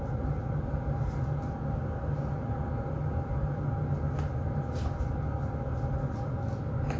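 Heater vent blowing air: a steady, low rushing rumble with a faint hum and a few faint ticks.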